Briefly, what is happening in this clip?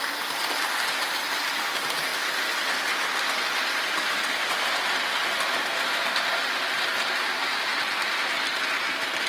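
HO scale model freight train rolling past on sectional track: a steady whirring of the locomotive motors and metal wheels on the rails.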